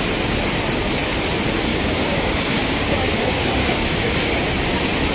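Steady rushing of water from the Chaparai waterfall, an even, unbroken noise.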